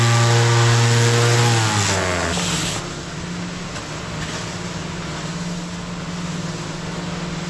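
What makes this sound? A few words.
power tools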